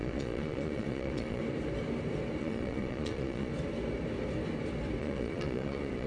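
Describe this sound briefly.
Steady roar of a commercial gas wok range.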